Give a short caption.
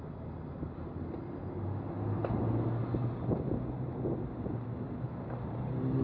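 Road traffic heard from a moving bicycle.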